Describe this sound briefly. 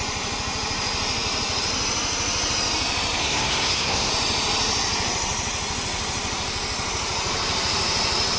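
Steady hiss of a high-pressure hand spray gun jetting fine chemical mist, its tone drifting up and down as the jet is swept through the branches. An engine, the HTP sprayer's 5 hp diesel, runs underneath.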